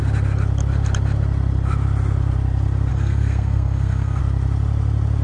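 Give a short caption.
Motorcycle engine running at low speed on a rough gravel track.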